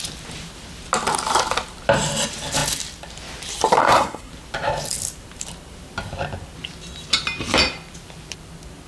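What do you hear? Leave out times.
Kitchen prep sounds.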